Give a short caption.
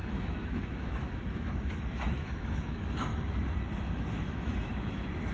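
Coal hopper cars of a freight train rolling past, with a steady rumble of steel wheels on the rails.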